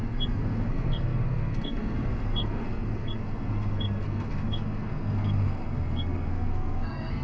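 John Deere 7250R tractor's six-cylinder diesel engine and drivetrain running steadily while pulling a loaded corn trailer, heard inside the cab. A turn-signal relay ticks about one and a half times a second, then stops a little over five and a half seconds in.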